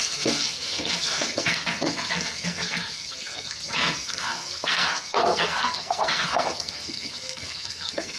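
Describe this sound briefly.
Hand dishwashing: irregular clatter and knocks of metal pots, a metal wok and plastic containers being handled and scrubbed with a soapy sponge at a sink.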